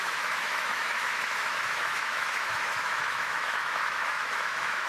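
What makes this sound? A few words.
applause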